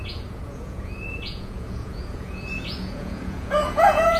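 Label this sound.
rooster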